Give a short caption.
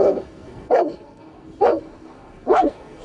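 Bernese Mountain Dog barking in anger.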